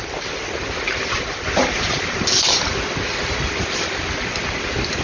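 Low steady rumble of background and handling noise, with a few short clicks and rustles, the sharpest about two and a half seconds in.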